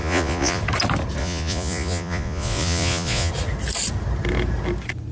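Small scrapes, clicks and rustles of hand work at a car battery's side-post terminal as the negative cable is worked off and tucked aside, with one louder rustle about four seconds in.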